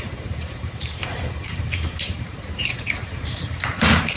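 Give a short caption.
Baby monkeys eating pomegranate: soft scattered clicks and smacks of chewing and handling the fruit.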